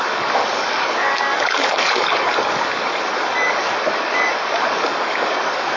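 Choppy sea water lapping and splashing against a sit-on-top kayak hull, with a brief cluster of sharp slaps about one and a half seconds in.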